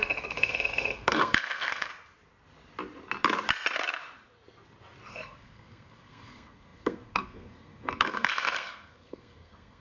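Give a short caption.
Plastic letter blocks clattering and knocking against the plastic wagon and engine of a VTech Sit-to-Stand Ultimate Alphabet Train as a toddler handles them. They come in scattered bursts of clicks and rattles.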